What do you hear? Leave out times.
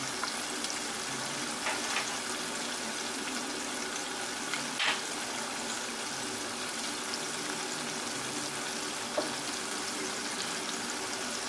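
Chicken gizzards deep-frying in a pot of hot oil: a steady bubbling sizzle. A few sharp clicks cut through it.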